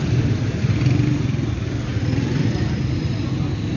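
Street traffic noise, mostly the low, steady rumble of motorcycle engines running.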